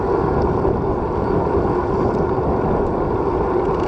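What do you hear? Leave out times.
Steady wind and road noise from riding a road bicycle, picked up by a handlebar-mounted GoPro: an even rushing with a low rumble that does not change.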